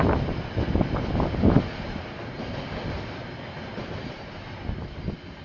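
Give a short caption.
Freight train wagons rolling past, a continuous rumble with repeated clatter of the wheels over rail joints.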